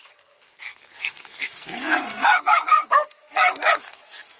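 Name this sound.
dog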